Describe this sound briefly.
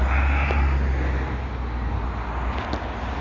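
Road traffic going by steadily.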